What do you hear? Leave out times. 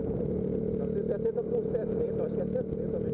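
Yamaha Factor 150's single-cylinder engine running steadily as the motorcycle cruises along the road.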